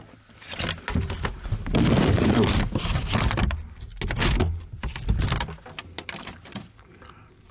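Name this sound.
paper bag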